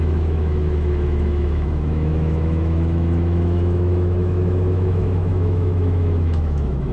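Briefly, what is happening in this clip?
Nissan S13's turbocharged SR20DET four-cylinder engine heard from inside the cabin while driving, revs climbing and falling repeatedly.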